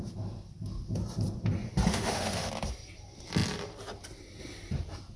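Handling sounds of rustling and scraping. A burst of rustling comes about one and a half seconds in, then a sharp knock, and a soft thud near the end.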